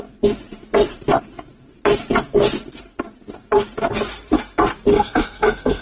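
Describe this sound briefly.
Wooden spatula scraping and tapping across a nonstick frying pan while lentils, coriander seeds, peppercorns and dried red chillies are stirred and dry-roasted without oil.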